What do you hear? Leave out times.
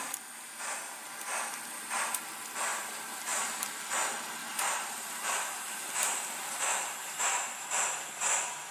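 Sound decoder of a model steam tank locomotive.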